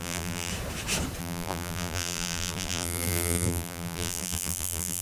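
Cloth rubbing over a freshly lacquered floor plank, wiping off the excess lacquer: faint scratchy swishes, with a louder breathy rush about three seconds in and rapid short strokes near the end.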